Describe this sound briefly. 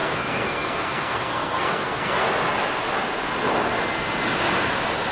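Boeing 777-300ER's twin GE90-115B turbofans at takeoff thrust during the takeoff roll: a loud, steady jet roar with a high whine slowly falling in pitch.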